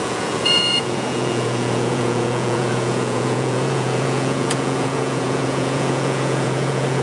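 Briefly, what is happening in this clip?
Steady drone of a helicopter's engine and rotors heard inside the cabin.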